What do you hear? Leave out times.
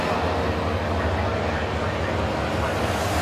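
Citroen 2CV race cars' air-cooled flat-twin engines running on track, heard as a steady drone under a hiss of outdoor noise.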